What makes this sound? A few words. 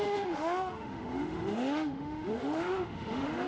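race car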